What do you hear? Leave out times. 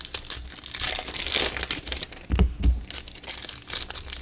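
Foil wrappers of Revolution basketball trading-card packs being torn open and crinkled by hand: an irregular run of short crackling rustles and tears.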